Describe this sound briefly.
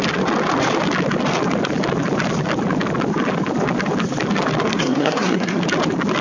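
Wind blowing on a microphone with no foam windscreen, a loud, steady rush of noise.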